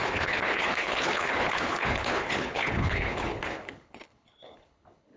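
Audience applauding, dying away about three and a half seconds in, leaving only a few faint small noises.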